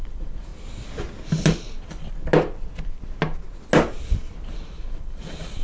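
Black sheet-metal stovepipe being pressed shut by gloved hands, its snap-lock seam giving a series of sharp cracks as the seam slides in and locks, loudest about one and a half to three and a half seconds in.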